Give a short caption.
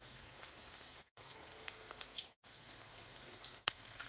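Battered potato-slice pakoras deep-frying in hot oil in a wok: a steady crackling sizzle, broken by a few brief silent gaps.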